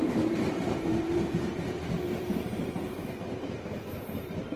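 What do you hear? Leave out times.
JR West 221 series electric train pulling away and accelerating past.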